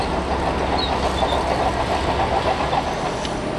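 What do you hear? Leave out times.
Diesel engines of heavy earthmoving machinery, a Shantui bulldozer and dump trucks, running steadily.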